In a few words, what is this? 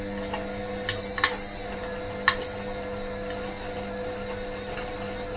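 washing machine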